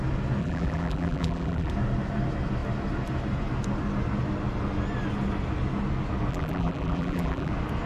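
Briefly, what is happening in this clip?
Steady rushing of flowing water, with a few faint clicks.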